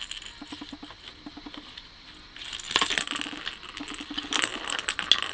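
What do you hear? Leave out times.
Small plastic ball rolling and rattling around the enclosed plastic track of a Crazy Circle cat toy as the cat paws it, in several spells with sharp clicks as the ball is struck.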